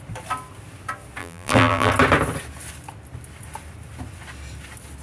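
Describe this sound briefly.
Kitchen counter being wiped down with a cloth and a spray bottle.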